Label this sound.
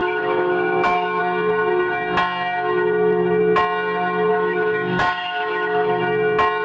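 church bell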